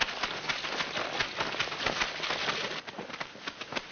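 Rushing water of a rocky stream, a steady hiss with many sharp, irregular clicks and taps over it. The water sound cuts off suddenly near the end while the taps carry on.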